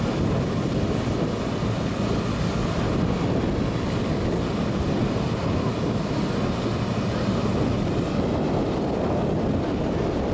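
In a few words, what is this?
jet aircraft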